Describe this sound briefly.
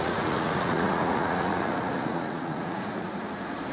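Diesel multiple-unit passenger train running past and pulling away along the track, with engine hum under the rumble of wheels on rail.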